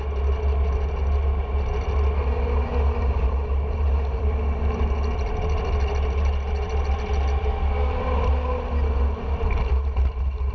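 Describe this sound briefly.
Mountain bike coasting fast down an asphalt road: heavy wind rumble on the action-camera microphone, with a steady, slightly wavering hum from the rolling bike.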